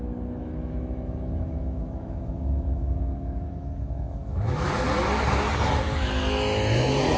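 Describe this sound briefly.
Drag-racing cars at the starting line: engines idling steadily.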